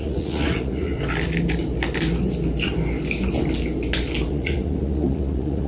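Eating crispy fried chicken close to the microphone: irregular crunching, wet mouth sounds and crackling as the crust is chewed and a piece is pulled apart by hand, with a sharper crack near the end.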